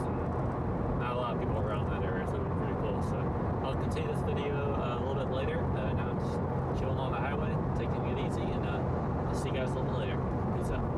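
Steady in-cabin drone of a 2015 Subaru WRX's turbocharged flat-four engine and tyres while cruising at road speed. Indistinct voice sounds run over it.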